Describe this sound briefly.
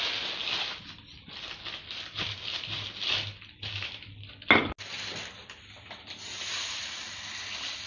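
Rolling pin pressing corn-flour dough flat between sheets of plastic wrap, the plastic crinkling and rustling with each irregular stroke.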